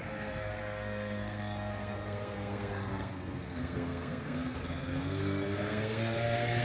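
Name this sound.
motor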